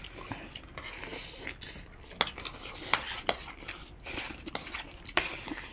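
Two people eating instant noodles: scattered slurps and chewing, with forks clicking on plates, over a steady low background hum.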